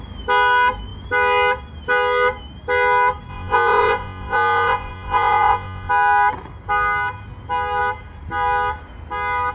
Sound effects > Vehicles
The sound of a car alarm. Recorded in West London on the 6th of September 2025 using a Google Pixel 9a phone. I want to share them with you here.